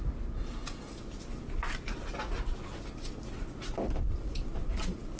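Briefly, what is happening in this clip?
Light clicks and taps of trading cards and a rigid plastic card holder being handled and set down on a table.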